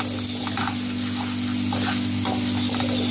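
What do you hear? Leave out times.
Wooden spatula stirring basmati rice and peas frying in oil in a steel pot: a steady sizzle and rustle of grains, with scattered scrapes and taps of the spatula on the metal.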